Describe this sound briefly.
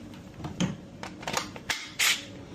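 Tools and plastic cases being handled and rummaged through in a toolbox: irregular clicks, knocks and clatter of hard plastic and metal.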